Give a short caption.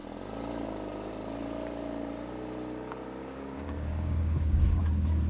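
Porsche 992 GT3 RS's naturally aspirated flat-six running at a steady idle, fading in and slowly getting louder, with a couple of small changes in pitch.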